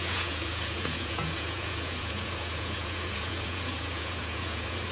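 Steady low hum with an even hiss above it, the running background of a kitchen gas stove. There is a small knock about one and a half seconds in.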